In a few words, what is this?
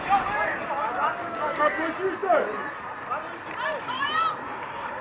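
voices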